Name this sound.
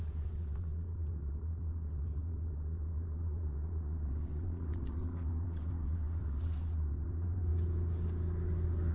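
rumble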